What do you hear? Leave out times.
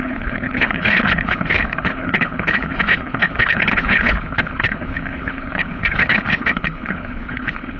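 Surface-drive mud motor pushing a jon boat at speed: a steady engine drone under rushing water and wind.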